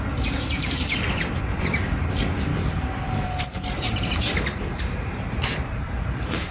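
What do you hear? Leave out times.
Hummingbirds squabbling at a feeder: bursts of high, thin chips and rapid chatter.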